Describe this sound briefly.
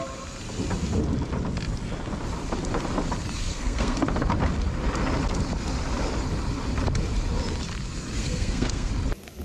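Heavy pouring rain with a deep, continuous rumble, in a thunderstorm.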